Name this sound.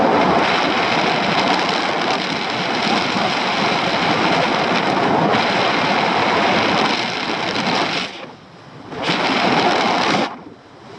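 wind noise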